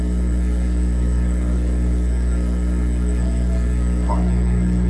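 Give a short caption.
Steady electrical mains hum.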